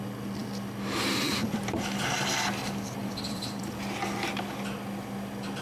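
Small handling noises of wires being fiddled with by fingers: a short rustle about half a second in, a sharp click about one and a half seconds in, then more rustling and a few faint ticks, over a steady low electrical hum.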